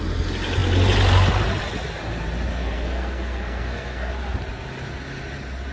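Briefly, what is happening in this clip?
A motor vehicle passing by.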